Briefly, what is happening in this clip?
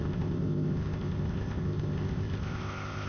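Harley-Davidson touring motorcycle's V-twin engine under way, its pitch rising and falling again and again as the throttle is rolled on and off, over a steady low tone.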